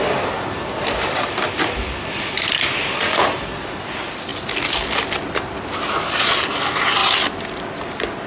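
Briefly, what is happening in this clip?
Paper and plastic packaging rustling and tearing as a new cylinder head gasket is slid out of its sleeve, with irregular light clicks and scrapes from the thin metal gasket being handled. The rustling comes in several short bouts.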